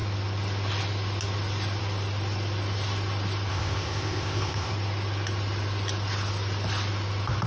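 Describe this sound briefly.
Chili chicken being stir-fried in a wok with a wooden spatula, over a steady low hum. Light clicks of the spatula come throughout, and a quick run of about five knocks.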